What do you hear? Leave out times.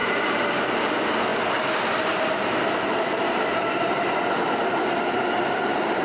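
R160 New York City Subway train pulling out of the station.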